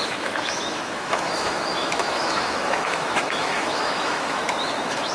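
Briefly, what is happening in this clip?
Small birds chirping and twittering over steady faint outdoor background noise, with a few sharp clicks as straps are pulled over a duffel bag on a motorcycle luggage rack.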